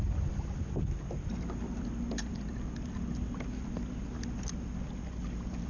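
Water lapping against a pedal fishing kayak's hull, with a low steady rumble and a couple of soft thumps in the first second. A few small sharp clicks of fishing tackle being handled come about two and a half and nearly five seconds in.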